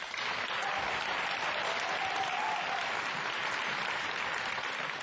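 Audience applause, starting just after the last sung note and holding steady throughout.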